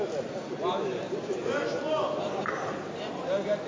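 Indistinct overlapping shouting voices around an MMA cage, the kind of calls that come from the corners and crowd during a fight, with a brief sharp click about two-thirds through.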